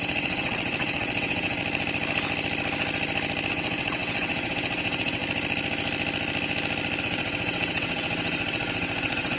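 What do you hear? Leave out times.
A small engine running steadily at one constant speed, an even drone that does not change.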